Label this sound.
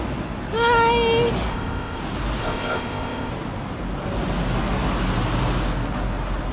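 traffic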